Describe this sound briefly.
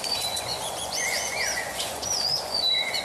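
Birds chirping in short repeated calls over a steady background hiss, with a few brief sharp sounds.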